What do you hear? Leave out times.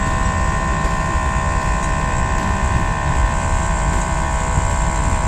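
Arnott air-ride kit's high-output compressor on a Harley-Davidson Street Glide running with a steady whine as the air suspension is pumped up, over a low rumble.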